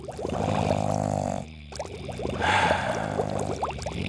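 Hot tub water bubbling and gurgling, swelling louder twice.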